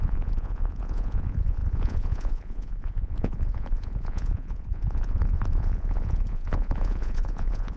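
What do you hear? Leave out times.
Mountain bike ridden fast down a stony dirt singletrack: tyres crunching over gravel and wind rumbling on the camera's microphone, with frequent sharp clacks and rattles as the bike hits rocks and bumps.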